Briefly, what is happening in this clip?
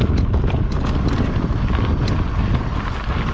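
Mountain bike descending a rocky dirt trail: wind rushing over the microphone and knobby tyres rumbling over stones, with many sharp clicks and rattles from the bike.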